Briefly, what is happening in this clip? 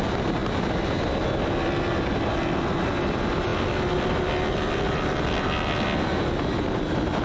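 Race motorcycle's engine at speed, recorded on board. Its pitch climbs under acceleration and drops back several times, over heavy wind noise on the microphone.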